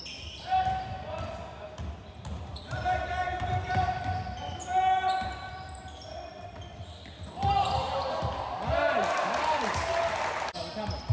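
Basketball game on an indoor court: the ball thumping as it is dribbled on the hard floor, sneakers squeaking, and players and spectators calling out, echoing in the large hall. A louder stretch of shouting and crowd noise comes about two-thirds of the way through.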